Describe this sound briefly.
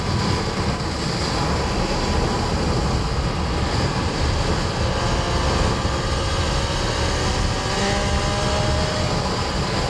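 Sport motorcycle engine at track speed, heard from an onboard camera under heavy wind noise; the engine note climbs and drops again and again as the rider works the throttle and gears.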